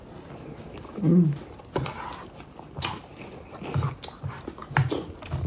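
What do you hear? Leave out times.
Spoons scraping and clinking against soup bowls with soft eating and slurping, a series of sharp clicks.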